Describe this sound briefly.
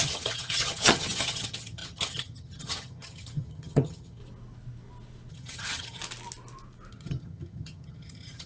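Foil card-pack wrappers being torn open and crinkled, with several sharp clicks scattered through.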